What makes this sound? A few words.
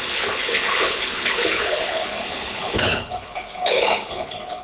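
kitchen sink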